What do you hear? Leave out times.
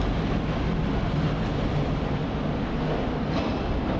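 Motorhome engine running steadily, a low hum under a broad rushing noise.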